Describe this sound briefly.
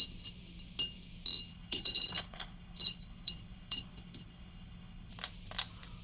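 Meiji Coffeebeat chocolate candies being picked off a ceramic plate and dropped by hand into their cardboard tube: scattered light clicks and clinks, some coming in quick rattling clusters.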